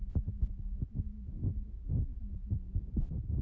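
Irregular low thumps and knocks with three sharp clicks, the loudest over two and a half seconds in, above a steady low hum.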